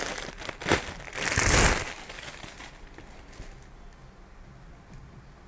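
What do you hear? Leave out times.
Clothing and plastic packaging rustling and crinkling as a garment is handled, unfolded and pulled on. The sound comes in irregular bursts.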